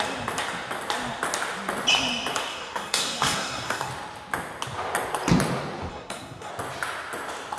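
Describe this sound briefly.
Table tennis rally: a celluloid-type plastic ball clicking off rubber paddles and bouncing on the table in quick alternation, as one player blocks the other's forehand attacks. A few short high squeaks sound between the hits.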